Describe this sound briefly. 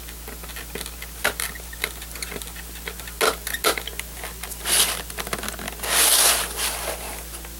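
Small screwdriver turning screws into a plastic VHS cassette shell.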